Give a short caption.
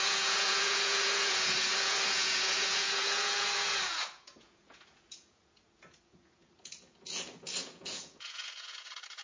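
DeWalt cordless drill driving screws through a steel TV wall-mount bracket into the wall studs.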